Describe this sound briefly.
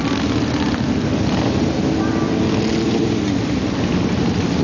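A procession of cruiser and touring motorcycles riding past one after another, their engines making a steady, continuous din.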